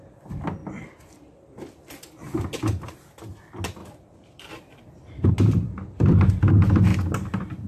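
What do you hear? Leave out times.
Irregular knocks and thumps of things being handled and moved about.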